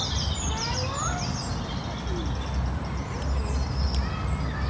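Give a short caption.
Small songbirds singing and chirping: rapid runs of high, quick notes in phrases that repeat throughout, over a steady low rumble.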